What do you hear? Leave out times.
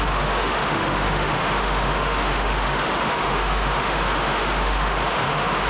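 Wind buffeting the camera microphone outdoors: a loud, continuous rushing noise with an irregular, gusty low rumble.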